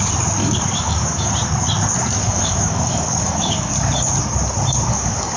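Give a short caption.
Steady, high-pitched chorus of insects, with short chirps repeating over it and a few faint ticks.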